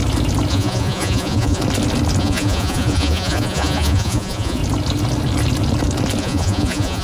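Thick chicken caldereta sauce simmering in a wok, bubbling steadily with many small scattered pops.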